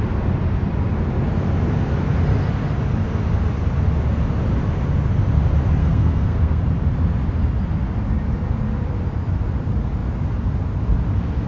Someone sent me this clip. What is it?
Soundscapes > Urban
Splott - Distant Industrical Noise Traffic - Splott Beach Costal Path
splott, wales, fieldrecording